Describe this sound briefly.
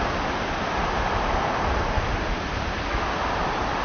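Ocean surf washing onto a sandy beach, a steady rushing noise mixed with wind rumbling on the microphone.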